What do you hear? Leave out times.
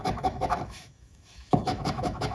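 A coin scraping the coating off a lottery scratch ticket in quick repeated strokes. It comes in three spells, with two short pauses as the coin is lifted.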